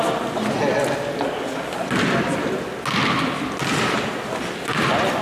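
Basketball dribbled on a hardwood gym floor: four sharp bounces about a second apart in the second half.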